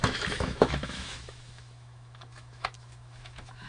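Handling noise from the opened Sinclair QL's parts: a quick flurry of clicks and rustling in the first second and a half, then a few isolated clicks over a steady low hum.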